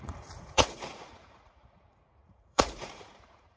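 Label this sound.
pistol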